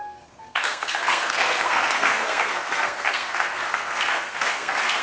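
Studio audience applauding, starting suddenly under a second in and holding steady.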